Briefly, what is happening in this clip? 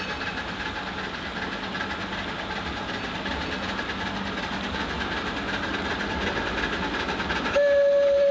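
A 15-inch gauge live-steam train approaching, its running rumble growing steadily louder.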